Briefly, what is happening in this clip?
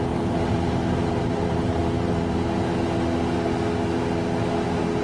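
Cessna 172 Skyhawk's single piston engine and propeller running steadily in cruise, heard inside the cabin as a constant droning hum. Its tone shifts abruptly a few times.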